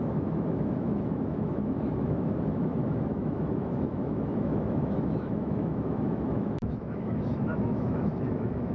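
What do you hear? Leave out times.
Steady airliner cabin noise in flight: the low drone of the engines and rushing airflow heard from inside the cabin.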